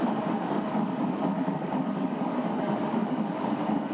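Running noise inside an Odakyu 1000 series electric train moving along the line: a steady rumble of wheels on rail, with a faint steady tone underneath.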